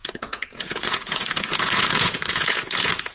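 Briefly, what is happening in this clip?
Clear plastic packaging bag being torn open and crinkled by hand.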